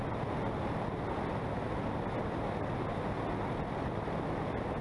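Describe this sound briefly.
Single-engine high-wing light aircraft in level flight: engine and propeller running steadily at cruise power, under a constant rush of airflow.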